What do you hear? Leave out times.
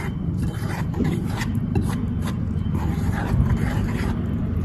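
Chopsticks scraping and stirring against a ceramic bowl, mixing egg, flour and chopped leeks into a thick pancake batter: a quick, irregular run of scrapes.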